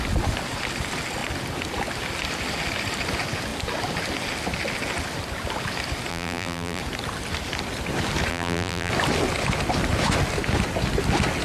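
Wind buffeting the microphone over water lapping around a small fishing boat, with scattered light clicks and splashes that grow busier in the last few seconds.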